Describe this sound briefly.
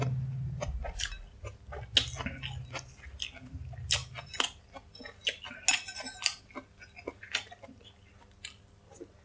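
Close-up eating sounds of noodle soup: wet chewing and mouth clicks.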